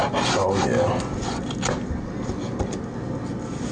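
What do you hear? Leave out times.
A large kitchen knife sawing back and forth through a smoked, rub-crusted pork sirloin roast.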